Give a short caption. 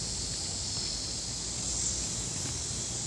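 A steady, high-pitched chorus of insects buzzing in the surrounding trees, swelling and easing a little now and then.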